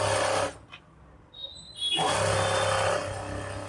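Electric sewing machine running in short bursts while stitching a folded fabric edge: one run of under a second at the start, then another starting about two seconds in that lasts about a second before tailing off.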